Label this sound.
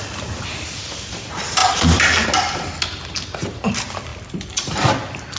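eating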